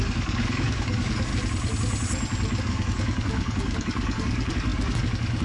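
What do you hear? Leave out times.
ATV (quad bike) engine running while riding, a steady low drone.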